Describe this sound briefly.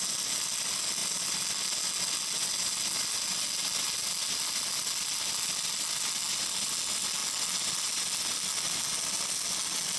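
Flux-cored arc welding.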